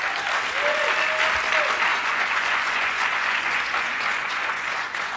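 Audience applauding, a steady sustained clapping that fades out near the end.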